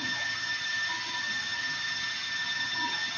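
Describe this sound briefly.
A diode laser engraver, the AlgoLaser Alpha MK2 20W, starting a slow test engraving.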